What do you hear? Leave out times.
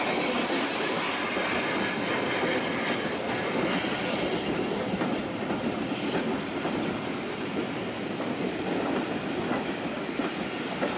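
WD Austerity 2-10-0 steam locomotive working a train past the platform: quick, even exhaust beats as it approaches.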